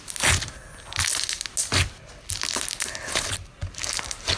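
Glittery slime being squeezed and kneaded by hand, squishing in a string of short bursts a little more than once a second.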